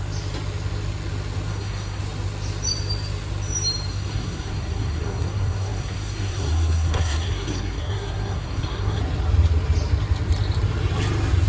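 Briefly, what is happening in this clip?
Hot-air rework gun blowing steadily with a low hum while heating ICs on a circuit board.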